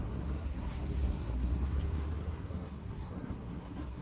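Steady low rumble of road traffic and vehicle engines, with faint voices.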